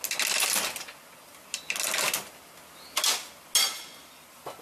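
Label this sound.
sawmill carriage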